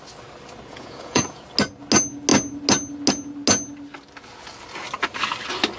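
Hammer tapping seven times, about two or three a second, on a steel rod set in a brass tube, driving the glued tube down into a hole drilled in a wooden log; each tap rings briefly. Faint scraping and handling follow near the end.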